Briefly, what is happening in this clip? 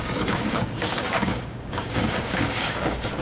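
Fingernails picking and scratching at clear packing tape on a cardboard box, a run of faint scratchy clicks and rustles as the tape refuses to lift.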